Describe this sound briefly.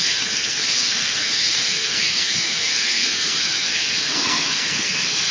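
Outdoor zoo ambience: a steady high-pitched hiss of background noise.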